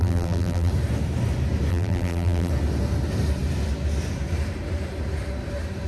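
Mixed freight train's cars rolling past over the rails: a loud, steady low rumble of steel wheels on track.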